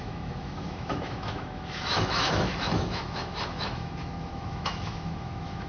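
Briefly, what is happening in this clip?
Rubbing and scraping of wood and hardware being handled.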